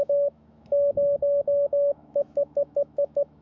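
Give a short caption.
Morse code (CW) tones from a QRP ham radio, one steady note keyed on and off in dots and dashes.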